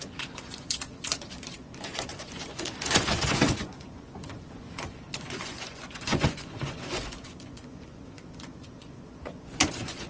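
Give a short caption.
Plastic and paper gift wrapping rustling and crinkling as it is handled, with scattered knocks and clicks.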